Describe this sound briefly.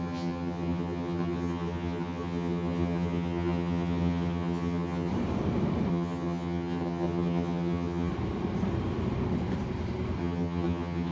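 Cummins ISL9 inline-six diesel of a 2011 NABI 40-SFW transit bus, heard from the rear seats.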